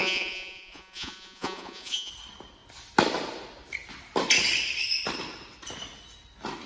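Tennis rally on an indoor hard court: a ball struck by racquets and bouncing, sharp hits about every one to two seconds that echo through the hall, with short high squeaks of shoes sliding on the court between them.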